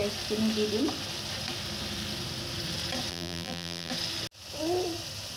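Onion and spice paste frying in hot oil in a kadai, a steady sizzle, with a steel spatula stirring and clicking against the pan a few times. The sound cuts out briefly about three-quarters of the way through.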